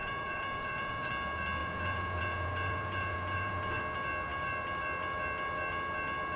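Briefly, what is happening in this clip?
Railroad crossing warning bells ringing steadily while the gates are down.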